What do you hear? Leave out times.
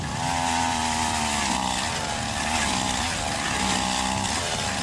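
Gas-powered ice auger's small two-stroke engine running as it bores a hole through lake ice, its pitch dipping and recovering as the load on the bit changes.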